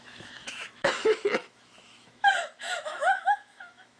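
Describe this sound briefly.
A five-month-old baby making short, high-pitched squeals and grunts in several separate bursts, with a mouthful of peas, her first solid food, which she dislikes.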